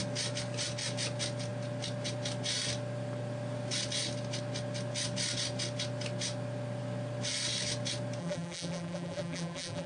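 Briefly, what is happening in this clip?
Servo motor driven by a wireless remote, moving in short, faint bursts of gear noise in several clusters as the remote is tilted. A faint steady hum sits underneath.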